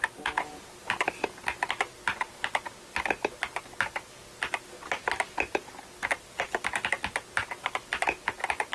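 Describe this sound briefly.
Typing on an AJAZZ AK966 gasket-mounted mechanical keyboard.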